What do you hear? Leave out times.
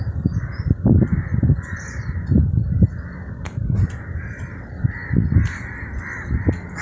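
Crows cawing against outdoor garden ambience, with a steady high-pitched whine throughout.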